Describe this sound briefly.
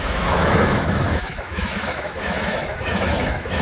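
A passing train sounds its horn in about three short blasts of a two-note chord.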